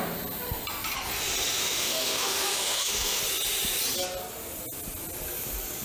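Russell's viper hissing: a short hiss right at the start, then one long, loud hiss of about three seconds. It is the defensive hiss of an agitated viper being handled.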